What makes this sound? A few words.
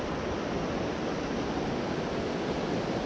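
creek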